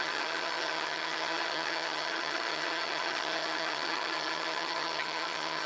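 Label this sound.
machine tools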